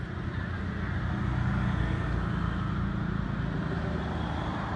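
Motor vehicle going by on the road, its engine and tyre noise growing louder over the first two seconds and staying up.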